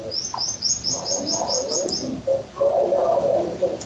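A bird chirping: a quick run of about ten short, high chirps, about five a second, that stops about two seconds in.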